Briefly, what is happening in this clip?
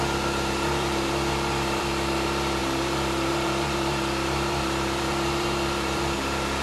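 Kawasaki Ninja sportbike engine idling steadily, its pitch holding level.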